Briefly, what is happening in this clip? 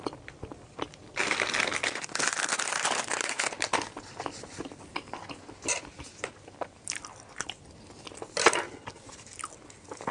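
Close-up eating sounds of a soft, chewy cocoa mochi with a warmed, runny chocolate filling: wet, sticky chewing with many small mouth clicks.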